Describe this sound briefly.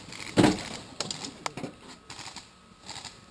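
Incoming airsoft BB fire: scattered sharp clicks and knocks around the player's log cover, with rustling of leaves and gear as he crouches.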